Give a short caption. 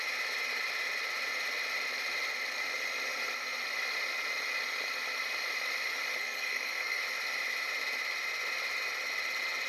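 CNC lathe turning a brass bar: the cutting tool scraping the spinning brass with a steady, high-pitched hiss over the spindle's whir.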